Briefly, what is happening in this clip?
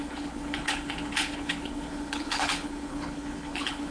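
Typing on a computer keyboard.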